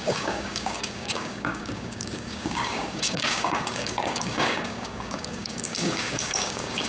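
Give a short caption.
Beagle playing with a tennis ball on a hard floor: scattered clicks and knocks of claws and ball on the floor and the rustle of towels.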